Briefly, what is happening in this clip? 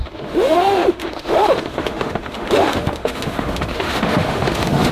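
Old vinyl RV awning fabric being pulled by hand out of its awning rail, the beaded edge sliding through the channel in several tugs, each with a rising-and-falling squeak and a zipping rasp.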